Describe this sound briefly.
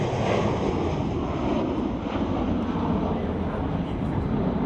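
A Boeing 747-400 freighter's four jet engines running as it moves along the ground: a loud rumble with a faint whine on top.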